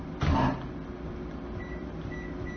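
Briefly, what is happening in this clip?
Microwave oven being started.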